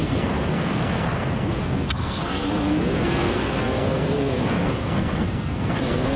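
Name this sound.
dirt bike engine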